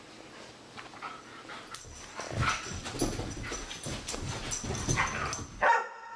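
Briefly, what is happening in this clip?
A borzoi and a Doberman puppy playing rough on carpet: scuffling and dull thumps from their paws and bodies.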